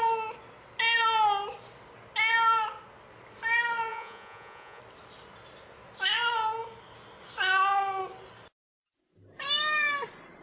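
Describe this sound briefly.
Domestic cat meowing over and over, calling to other cats.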